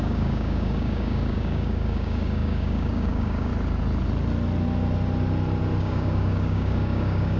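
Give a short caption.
Small outboard motor of a one-person Solo skiff running steadily under way.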